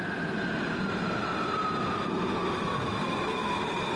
Grote Markt, Den Haag - trams in de tramtunnel